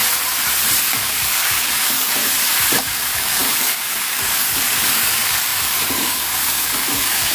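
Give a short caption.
Curry-coated chicken, potato and carrot chunks sizzling in a hot wok while a spatula stirs and turns them, a steady frying hiss with the scrape and shuffle of the food being moved.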